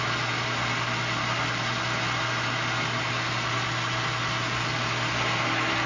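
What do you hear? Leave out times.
Metal lathe running steadily with a low hum while a carbide insert takes a turning cut along a spinning Delrin shaft.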